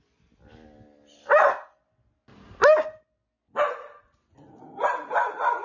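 Dog barking: three single barks about a second apart, the sharpest in the middle, then a quick run of several barks near the end.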